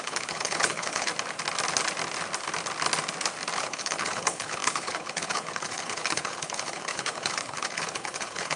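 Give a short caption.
Rain falling on window blinds: a dense, steady tapping of many drops.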